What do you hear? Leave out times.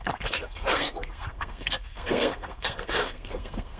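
Close-miked eating sounds: biting into and chewing soft, fatty braised pork knuckle, in irregular bites and chews.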